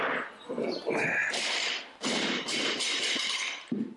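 Loaded Olympic barbell with rubber bumper plates dropped from overhead onto a wooden lifting platform after a missed jerk. It hits with a sudden crash at the start, then bounces and rattles in several loud stretches as it settles.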